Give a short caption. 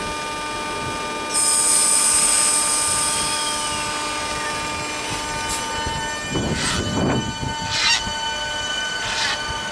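Class 465 Networker electric train moving through a station. Its traction equipment gives a steady whine of several held tones.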